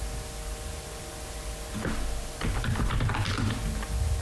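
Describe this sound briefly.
Typing on a computer keyboard: two lone key taps.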